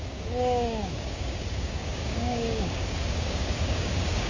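Swollen mountain river in flash flood, muddy water rushing past in a heavy, steady roar. Two brief calls rise and fall in pitch over it, about half a second in and again about two and a half seconds in.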